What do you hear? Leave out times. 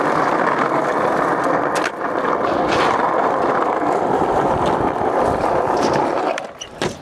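Skateboard wheels rolling over rough concrete, a steady gritty rumble, broken by sharp clacks of boards popping and landing.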